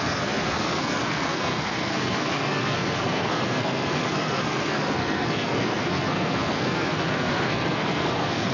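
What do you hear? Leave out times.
Heavy motorbike traffic, dozens of motor scooters mixed with cars and buses, gives a steady, loud wash of small engines and tyre noise. A few short horn beeps sound now and then.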